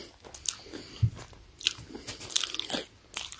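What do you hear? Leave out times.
Close-up eating of crispy pizza: irregular crunchy bites and chewing.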